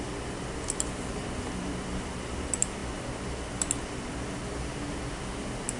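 Four pairs of short, sharp clicks, like a computer mouse or key being pressed and released, about 0.5, 2.5, 3.5 and 5.5 seconds in. A low steady room hum runs underneath.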